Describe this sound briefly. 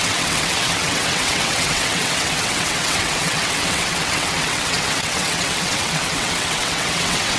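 Heavy rain falling steadily: an even, dense hiss with a few sharper drop ticks here and there.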